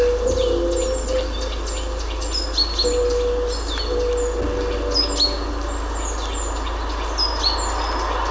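Songbirds chirping, many short high notes falling in pitch, over a meditation soundscape of soft sustained singing-bowl tones that come and go and a steady low hum.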